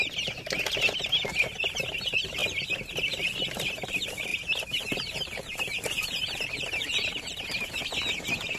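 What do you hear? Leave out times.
A brood of young chicks, about three weeks old, peeping without a break: many overlapping short, high chirps.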